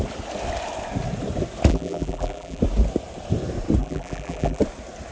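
Irregular footsteps and handling thumps through brush and leaf litter, with a sharp click about one and a half seconds in, over a low wind rumble on the microphone.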